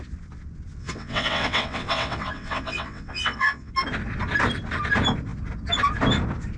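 A steel ceiling panel being cranked up on a drywall panel lift: an irregular run of clicks and knocks with short squeaks from the lift's winch and cable and the sheet metal, the loudest knocks about three and a half, four and a half and six seconds in.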